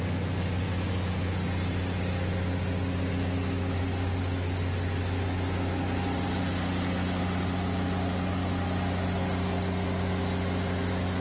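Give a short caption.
Turbocharged Perkins diesel engine of a 145 kVA generator set running steadily just after start-up, a loud, even low hum.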